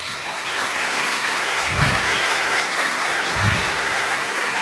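Audience applauding steadily, building up in the first second. Two dull low thuds come about two and three and a half seconds in.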